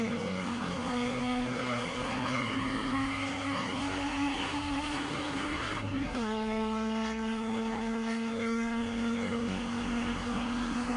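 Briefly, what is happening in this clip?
Ford Falcon Sprint engine under full acceleration, heard from inside the cabin.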